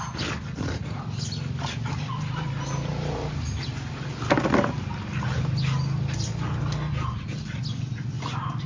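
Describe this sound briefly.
A Belgian Malinois and a German Shepherd playing together, growling, with scuffling and short knocks as they move about on concrete.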